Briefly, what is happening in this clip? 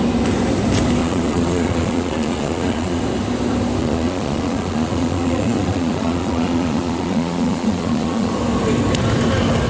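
Steady engine and road noise inside a moving transit bus.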